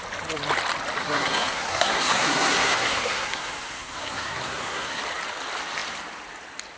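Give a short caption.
Small waves washing on a shell-and-sand beach and water swishing around a shrimp net frame being dragged through the shallows by its ropes.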